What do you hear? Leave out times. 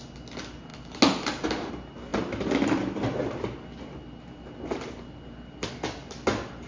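Scissors cutting through packing tape on a cardboard box, with the scrape of the blade along the seams and the cardboard flaps being pulled and knocked. The sound comes as irregular sharp clicks and knocks.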